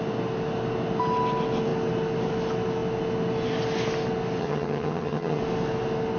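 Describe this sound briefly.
Steady machine hum with a constant mid-pitched tone, room tone with no speech.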